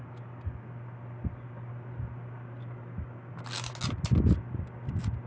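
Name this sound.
adhesive tape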